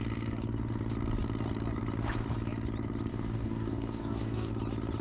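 A steady engine or motor drone at an even low pitch, not changing, with a brief noise about two seconds in.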